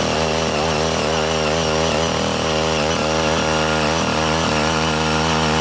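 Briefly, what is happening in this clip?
Ching Yee CY80 mini garden tiller's small engine running steadily under load as its rotary tines churn through untilled soil, the pitch wavering slightly now and then as the tines bite.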